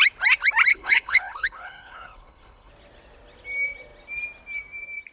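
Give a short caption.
Campo flicker calling.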